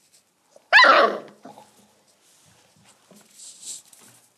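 A komondor puppy gives one short bark, with a wavering pitch, a little over half a second in. Faint rustling is heard near the start and again around three and a half seconds in.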